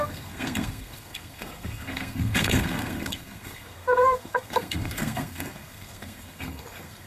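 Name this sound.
chicken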